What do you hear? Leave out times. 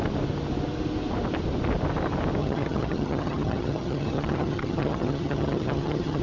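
Steady running noise of a moving train, with wind buffeting the microphone and scattered short clicks.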